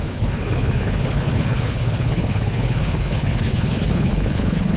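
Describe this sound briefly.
Multi-rotor drone's propellers buzzing in flight, with a fast chopping rumble and a thin steady high whine.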